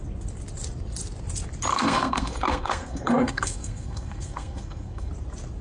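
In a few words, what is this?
metal jingling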